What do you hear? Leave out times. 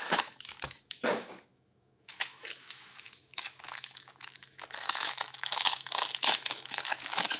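Cardboard box of O-Pee-Chee Platinum hockey cards being opened and its foil packs torn open: crinkling and tearing in three long bursts with short pauses between them.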